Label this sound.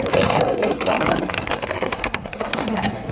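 voices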